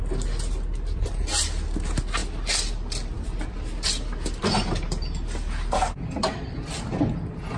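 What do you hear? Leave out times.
Scattered metal clinks and knocks as a GM 4104 bus transmission hanging on a lifting chain is shifted and guided into line with the engine.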